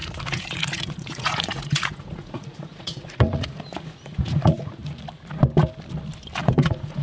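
Melted cow's ghee being poured over the haleem in a trickling stream, followed by a series of short knocks and thuds about once a second.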